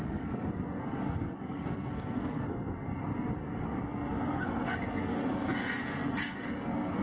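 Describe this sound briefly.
Diesel engines of two tracked demolition excavators, a Hitachi and a JCB, running steadily under working load, with scattered clanks and crunches as their demolition jaws break and drag concrete and metal debris.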